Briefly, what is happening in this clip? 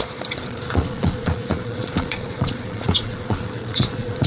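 Irregular light taps and thumps of plush toys being grabbed and moved about on a wooden floor, over a faint steady hum.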